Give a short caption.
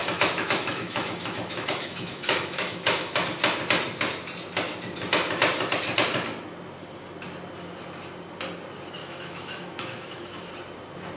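Two steel spatulas chopping ice cream mixture on a stainless-steel cold plate.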